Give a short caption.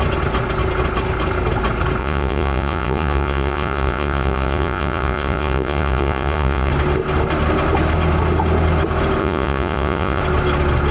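Selva 45 hp outboard motor idling steadily with its leg in a barrel of water, the idle turned up on both carburettors after the engine had stood unused for over a year.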